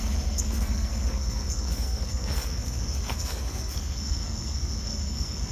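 A steady chorus of crickets trilling at one high pitch, over the low rumble of a pickup truck's engine idling.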